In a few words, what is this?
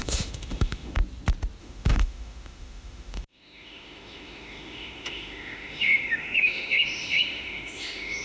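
birds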